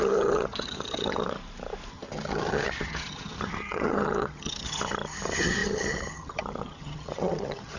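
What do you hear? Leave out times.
Domestic cat purring close to the microphone while being stroked.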